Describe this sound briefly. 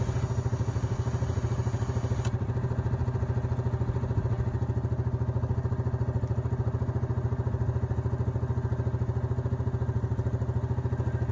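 Yamaha Grizzly 700 ATV's single-cylinder engine running steadily at idle, with a few light knocks and clanks.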